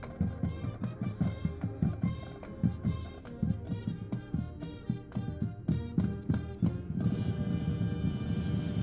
Chiang Kai-shek Memorial Hall, Taipei - High School Band
High school marching band is practicing, Sony PCM D50 + Soundman OKM II
台北市 (Taipei City), 中華民國, 25 May 2013